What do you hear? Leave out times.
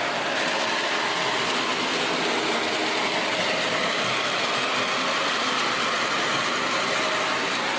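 O gauge model trains running around the layout's track.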